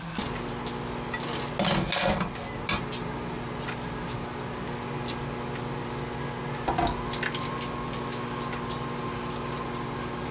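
Kimchi stew being ladled from a metal pot into a ceramic bowl: a cluster of sharp clinks and knocks of utensil on cookware about one and a half to two and a half seconds in and one more about six and a half seconds in, with soft wet scooping between. A steady low hum runs underneath.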